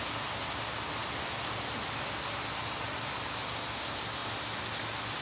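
Steady rain falling, an even hiss of water.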